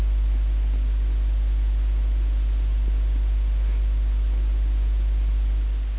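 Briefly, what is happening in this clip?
Low steady electrical hum under a faint hiss, with no speech.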